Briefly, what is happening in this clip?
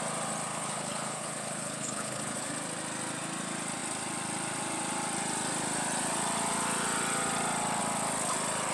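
John Deere riding lawn mower engine running under load as it drives through mud and grass towing a rider on a rope. The engine note rises and falls in pitch a few times.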